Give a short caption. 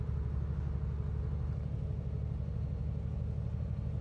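Vehicle engine and road noise heard from inside the cab while driving.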